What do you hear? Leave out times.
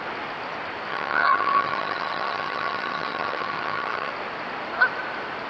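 Goose honking off and on.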